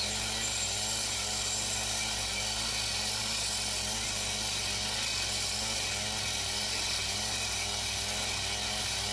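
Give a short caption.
Two-stroke petrol cut-off saw running at full speed, its abrasive disc grinding through a steel railway rail.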